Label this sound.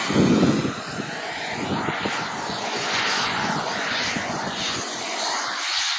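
jet aircraft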